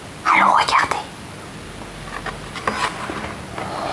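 A brief soft, whispered voice about half a second in. Then a few faint small ticks as the stiff cardboard page of a board book is turned.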